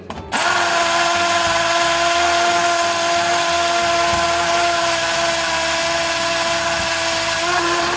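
Porter-Cable PCC620 20V cordless hammer drill drilling into a concrete beam with a 3/8-inch masonry bit. It runs steadily, a whine over a harsh grinding rattle, starting about half a second in and stopping near the end.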